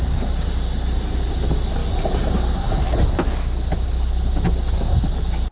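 Steady low hum of an idling car, with scattered knocks and rustles from the jostled body camera; it all cuts off sharply near the end.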